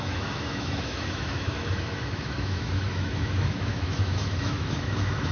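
Double-stack intermodal well cars of a Union Pacific freight train rolling past: a steady, even noise of wheels on rail, with a few light clicks a little over three and a half seconds in.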